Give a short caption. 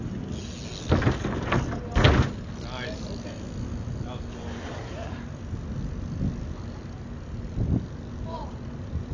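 BMX bikes knocking and clattering on a plywood sheet leaned on wooden pallets and landing on asphalt.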